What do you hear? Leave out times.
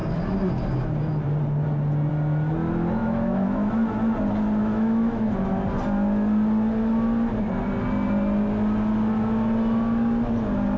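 Renault Clio Sport rally car's four-cylinder engine running hard at high revs, heard from inside the cabin.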